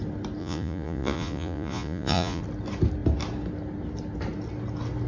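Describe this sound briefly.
Metal knives and forks clinking and scraping on ceramic plates while cutting food.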